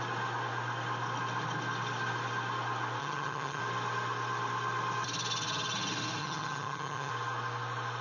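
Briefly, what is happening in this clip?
Metal lathe running steadily, spinning a counterweighted, out-of-balance workpiece with a constant low motor hum and whine.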